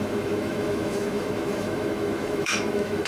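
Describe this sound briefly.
Kitchen items handled by the stove: a few sharp clicks and taps of a bottle and utensils.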